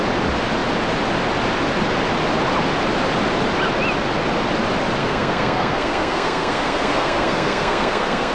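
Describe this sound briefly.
River rapids: whitewater rushing over rocks in a steady, unbroken noise.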